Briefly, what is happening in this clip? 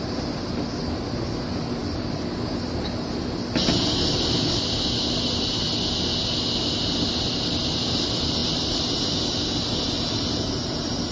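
Steady, shrill insect chorus.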